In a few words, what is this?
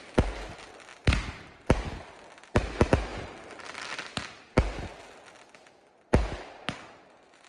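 firework cake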